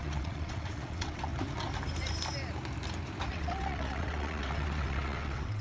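Hooves of a pair of Percheron draft horses clip-clopping on a paved street as they pull a covered wagon, a run of sharp irregular clicks over a steady low rumble.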